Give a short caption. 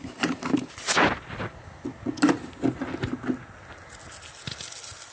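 Crushed turquoise grit being handled and sifted.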